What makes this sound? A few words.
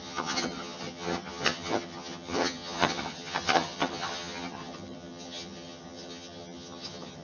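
cloth wiping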